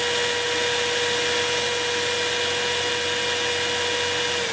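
Electric drill running at a steady speed with a plastic Sparta drill-bit sharpener fitted to it, a steady whine. Near the end the pitch starts to fall as the motor winds down.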